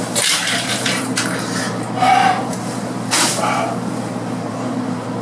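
Knocks and clunks of things being handled at a bathroom sink and mirrored medicine cabinet: a sharp knock about half a second in, a short sound with a squeak-like tone around two seconds, and another sharp knock a little past three seconds. A steady low hum runs underneath.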